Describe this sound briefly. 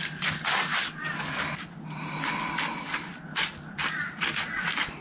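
Small hand trowel scraping and scooping wet, gritty concrete, spreading it into the corners of a plastic pier-cap mould.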